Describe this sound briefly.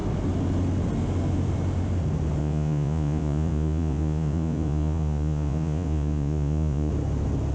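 KTM 1290 Super Adventure S's V-twin engine running under way, heard from the bike, with the wind and road noise of riding.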